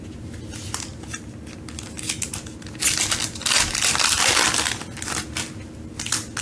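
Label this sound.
card pack wrapper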